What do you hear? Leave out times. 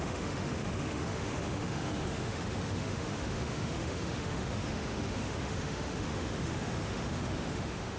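Mountain torrent rushing through a narrow rock gorge.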